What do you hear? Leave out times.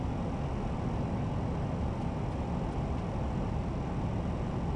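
Steady, low cockpit noise of an Airbus A320 descending on final approach, at an even level with no callouts in it.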